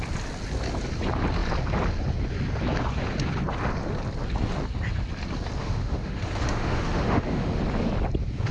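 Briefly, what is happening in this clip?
Wind buffeting a rider-mounted camera's microphone and knobby mountain-bike tyres rumbling over a gravel dirt trail at speed, with frequent short knocks and rattles from the bike over bumps.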